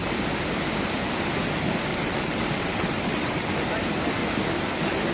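Muddy floodwater rushing in a steady torrent and pouring over a washed-out bank, the sound of a river in spate after heavy monsoon rain.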